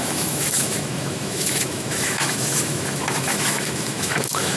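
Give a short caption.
Paper rustling as a thick stack of printed pages is leafed through and loose sheets are handled, in a few short rustles and sharp taps.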